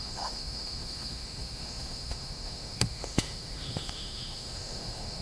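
Steady, faint high-pitched trilling of insects, with two sharp clicks close together about two and a half seconds in.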